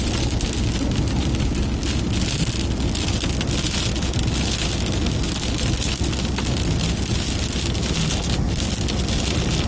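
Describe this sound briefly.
Storm wind and heavy rain beating on a vehicle, heard from inside the cabin as a steady rush with a low rumble.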